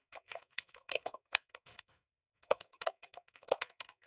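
Typing on a computer keyboard: a quick run of keystrokes, a short pause about two seconds in, then a second run of keystrokes.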